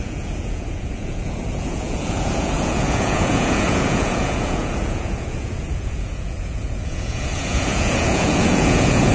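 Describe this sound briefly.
Sea waves breaking and washing up a sandy beach in a choppy sea.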